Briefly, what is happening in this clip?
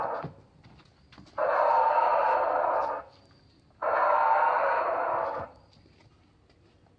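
Recorded dinosaur roars played through the walking T-rex costume's small built-in speaker.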